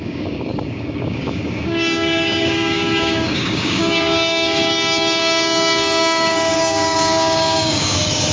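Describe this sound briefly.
Freight train locomotive sounding its multi-chime air horn in several blasts for a grade crossing.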